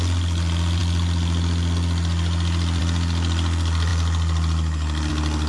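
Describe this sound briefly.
Dynahoe backhoe's engine running under load as the machine drives off.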